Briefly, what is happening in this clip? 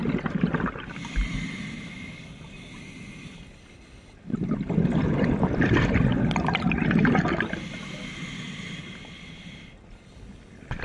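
Scuba diver breathing through a regulator underwater.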